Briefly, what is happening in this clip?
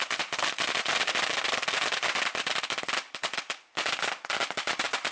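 A long string of red paper firecrackers going off in a rapid, continuous chain of sharp bangs.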